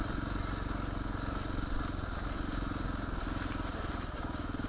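KTM 690 R's single-cylinder four-stroke engine running steadily as the bike is ridden along a muddy track, with a brief louder moment about one and a half seconds in.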